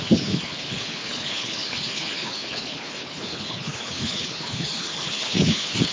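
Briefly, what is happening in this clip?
A large flock of dark birds calling all together in a dense, continuous chorus of squeaky chirps, with irregular low thumps under it.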